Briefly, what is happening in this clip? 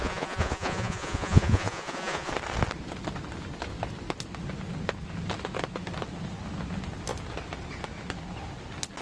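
Steady rain pattering, dotted all through with sharp crackles and pops from a freshly lit fire of feathersticks and split kindling.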